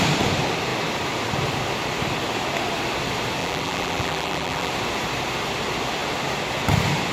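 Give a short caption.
Volleyballs hit hard in a spiking drill.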